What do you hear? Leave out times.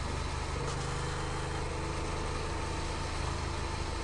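Yamaha FZ-07's parallel-twin engine running steadily while the motorcycle is ridden.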